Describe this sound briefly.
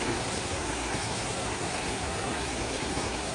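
Water from a backyard pond waterfall cascading over rocks into the pond.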